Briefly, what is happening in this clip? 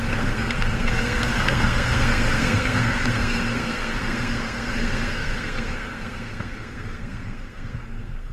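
2008 Kawasaki Ninja 250R's parallel-twin engine running under way.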